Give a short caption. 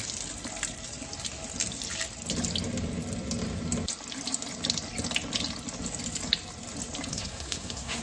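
Kitchen tap running onto a corn cob being rubbed clean by hand over a sink, a steady splashing of water with small irregular spatters.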